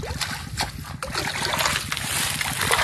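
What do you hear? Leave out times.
Hands splashing and sloshing in shallow muddy water while groping for fish along a grassy bank, with wet grass rustling, in irregular bursts.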